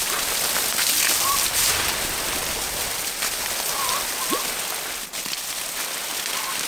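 Water gushing from the open end of a raised black polyethylene irrigation pipe and splashing steadily down onto leaves and ground, easing slightly toward the end. The gravity-fed line is being flushed through to a clear flow.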